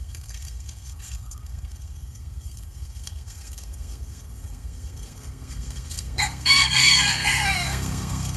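A rooster crows once about six and a half seconds in: a loud call of under two seconds that falls in pitch at its end. Before it come faint rustles and snaps of bok choy leaves being picked by hand.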